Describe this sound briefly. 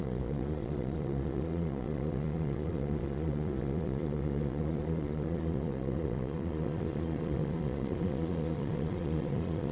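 Jet airliner's engines and rushing airflow heard from inside the passenger cabin during flight: a steady, low, unbroken noise with a faint steady hum in it.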